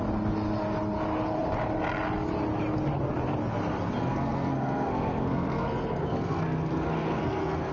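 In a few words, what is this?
race truck engine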